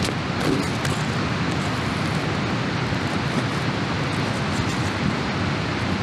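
Steady rushing outdoor noise, with a few sharp clicks in the first second or so.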